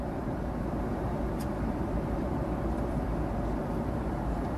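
Steady low rumble of a Boeing 777-300's cabin, with a single short click about one and a half seconds in as a tray table is unfolded from the seat armrest.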